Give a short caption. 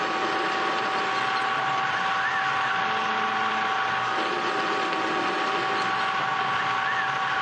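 Microkinetics CNC lathe single-point cutting a thread in stainless steel, with the spindle running and a steady two-note whine.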